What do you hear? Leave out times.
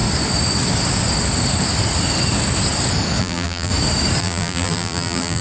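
Insects trilling in a steady chorus.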